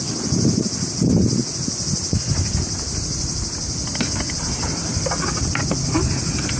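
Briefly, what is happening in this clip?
A steady high chorus of crickets chirping throughout, with a few scattered knocks and clinks from a metal ladle being worked in a steaming cooking pot.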